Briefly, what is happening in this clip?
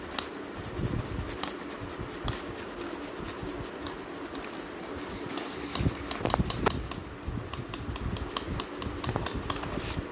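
Coloured pencil shading on paper.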